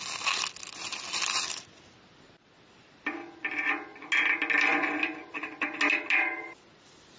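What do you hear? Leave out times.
Hand work on bicycle front hub parts: a long stretch of scraping and rubbing with scattered clicks.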